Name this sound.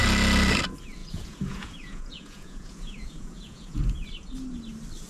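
sewing machine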